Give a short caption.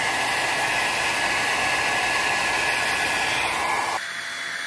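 HuanKwun handheld hair dryer running steadily, blowing hot air onto a vinyl decal to soften its adhesive for peeling, with a steady whine over the rush of air. The sound shifts briefly a few times as the dryer is moved.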